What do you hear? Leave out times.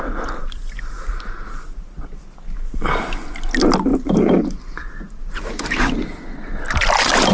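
Water sloshing and splashing as a snook is held in the water beside a boat to revive it.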